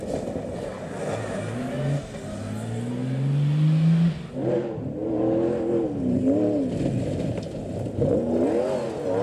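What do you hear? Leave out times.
Rally-raid 4x4 cars driven hard on gravel, one after another. Their engines rev up and drop back through gear changes as they accelerate past, with loose gravel spraying from the tyres.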